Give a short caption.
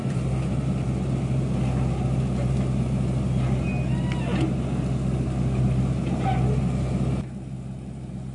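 Diesel engine of a tractor-mounted backhoe running steadily while it digs a trench, with a deep steady hum.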